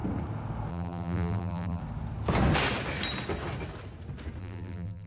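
Pickup truck running close by with a steady low rumble. About two and a half seconds in there is a loud, sudden crash-like noise.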